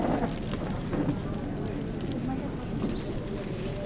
People Wailing in silence: a soft rumor, birds and the replacement of chairs: people entering and leaving the place. (Recorded with Zoom4HN)